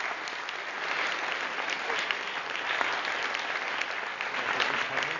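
Audience applauding: a dense patter of many hands clapping, dying away near the end.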